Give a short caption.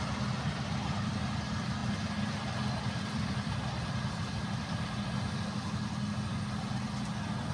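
Claas Lexion combine harvester running steadily while harvesting, its engine a constant drone that eases a little as it moves away.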